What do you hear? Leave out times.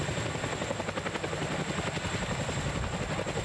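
Boeing CH-47 Chinook tandem-rotor helicopter hovering with a Humvee slung beneath it: the fast beat of its two rotors and the running of its twin turbine engines, loud and steady, with a thin high whine over the top.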